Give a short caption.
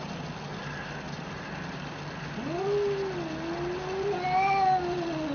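Domestic cats yowling in an aggressive standoff, the low drawn-out threat yowl before a cat fight.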